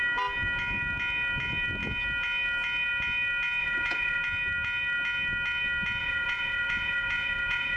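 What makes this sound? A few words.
crossing bell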